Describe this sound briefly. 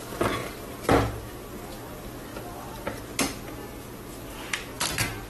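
Sharp plastic clicks and taps as the rear midframe of a Samsung Galaxy S3 Neo is pried off by hand, its clips snapping loose. About a dozen clicks come at irregular intervals.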